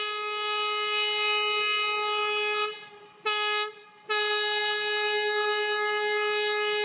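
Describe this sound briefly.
West Penn Railways trolley car's horn sounding the grade-crossing signal on one steady pitch: two long blasts, a short one.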